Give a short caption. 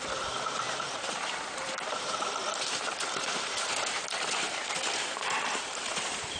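Horse's hooves striking dry dirt as it lopes under a rider: an irregular run of dull hoofbeats.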